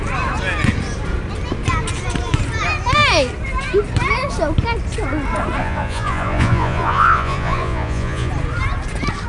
Voordijk, Abcoude, Netherlands - Children playing at local playground
Recorded with two DPA's 4061 as a binaural setup/format.
12 March 2018